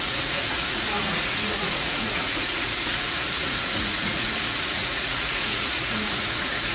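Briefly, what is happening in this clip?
Bacon strips sizzling steadily in a frying pan, still pale and early in the frying, with a few sharp crackles of spitting fat.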